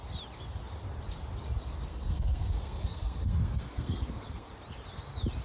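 A crowd of small birds chirping continuously, many short high calls overlapping, with irregular low thumps of footsteps on a path.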